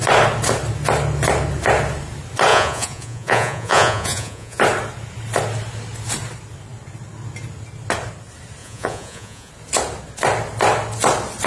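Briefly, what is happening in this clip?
Kitchen knife mincing ginger and shallots on a plastic cutting board: irregular runs of sharp taps, with short pauses between runs.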